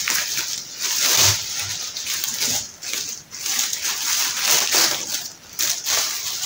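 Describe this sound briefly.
Dried birch branches and their leaves rustling and crackling as they are handled and laid out in bunches, in uneven bursts, with a few sharper snaps along the way.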